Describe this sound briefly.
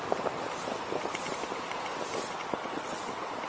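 Road noise from a slowly moving car, heard from its roof.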